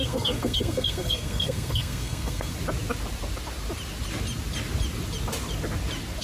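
Chickens at feed: a chick peeping in short high falling notes, about three a second, over a hen's lower quick calls, both stopping about one and a half seconds in. After that only a few faint calls and clicks.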